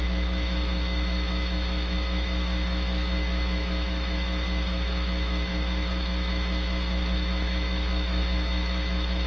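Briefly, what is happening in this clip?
Steady electrical mains hum, a low buzz with evenly spaced overtones that stays unchanged throughout, with no speech.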